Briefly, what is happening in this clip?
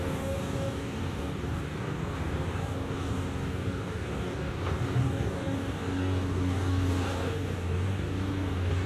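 Two Caterpillar excavators, a Cat 336 and a Cat 345, running their diesel engines under load as they dig and swing buckets of dirt, the engine note swelling and easing with each working cycle.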